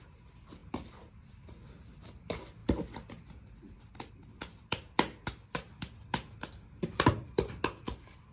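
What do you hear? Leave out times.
Sharp clicks and knocks of hand food preparation at a kitchen worktop.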